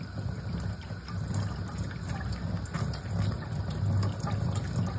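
Thin stream of water from a kitchen faucet running steadily into a shallow dish of water.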